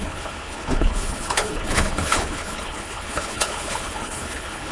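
Metal cabinet of a Hallicrafters S-40 receiver being worked loose and lifted off its chassis: several irregular knocks and scrapes of metal, the loudest in the first two seconds.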